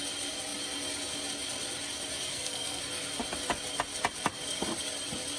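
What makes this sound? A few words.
mallet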